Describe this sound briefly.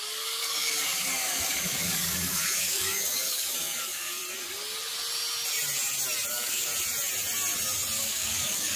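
Electric angle grinder with a cut-off disc running and cutting through the sheet steel of a truck's rusty cab corner. Its motor note sags and recovers again and again as the disc bites into the metal.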